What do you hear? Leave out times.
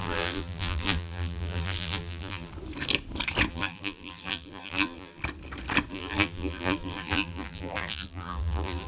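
Close-miked chewing and crunching of a slice of convenience-store pizza.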